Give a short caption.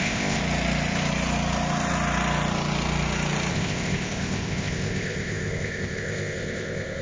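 Engine-driven pump running steadily as it pumps sewage out of a clogged manhole.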